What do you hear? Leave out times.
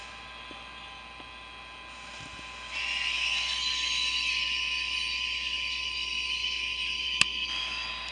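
NJ Transit ALP-46A electric locomotive running, with a steady electrical whine of several tones.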